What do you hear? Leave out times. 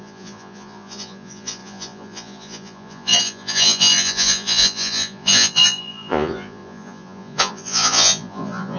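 A steel spoon clinks and scrapes inside a metal murukku press as the press is greased with oil.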